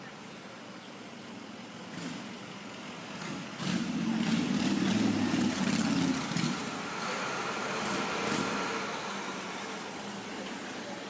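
Vehicles passing close by on a city street: a diesel minibus and a motorcycle, then a heavy truck. The engine rumble swells suddenly about three and a half seconds in and eases off over the next few seconds.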